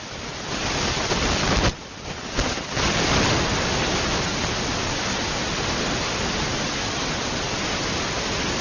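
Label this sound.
static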